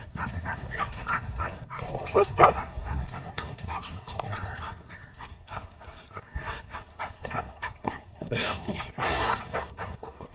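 Several dogs barking and yipping in short, scattered bursts as they jump for and tug at a rope toy. There is a louder, rougher burst about eight and a half seconds in.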